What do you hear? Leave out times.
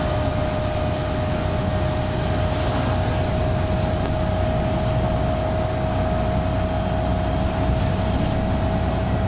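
Van Hool new AG300 articulated bus under way, heard from inside the passenger cabin: the DAF PR228S six-cylinder diesel runs with a steady hum. A drivetrain whine over it rises slowly in pitch.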